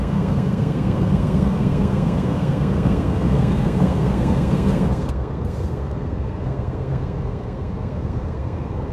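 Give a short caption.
Steady road and engine noise heard inside a car cruising at highway speed.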